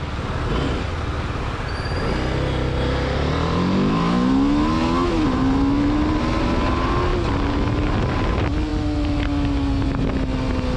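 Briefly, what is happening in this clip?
BMW sport motorcycle's engine heard from the rider's seat, with wind and road noise.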